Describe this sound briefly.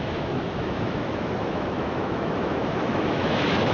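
Ocean surf breaking and washing over the sand right at the microphone.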